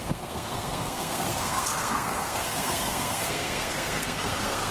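Steady rushing of strong storm wind and road noise around a moving vehicle, heard from inside the cab.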